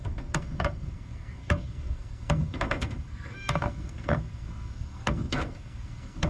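Irregular clicks and knocks, roughly one every half second to a second, as the handle on an RV gray tank valve's pull rod is twisted to unscrew it. A steady low rumble runs underneath.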